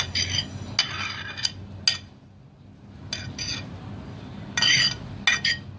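A utensil scraping and clinking against a ceramic plate as chopped herbs, onion and green chillies are pushed off it into a bowl: a run of short ringing clinks, with a quiet pause about two seconds in.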